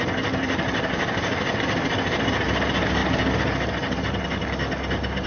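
Small steam engine running steadily on live steam from its boiler: a fast, even mechanical clatter with a hiss of steam.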